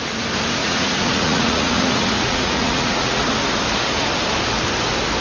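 Heavy rain falling steadily on a street and pavement: an even hiss with no breaks.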